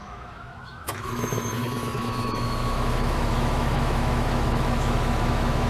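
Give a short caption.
Coleman heat pump's outdoor unit running, compressor and condenser fan humming steadily.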